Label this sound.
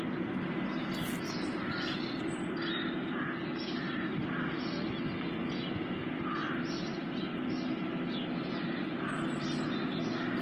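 bird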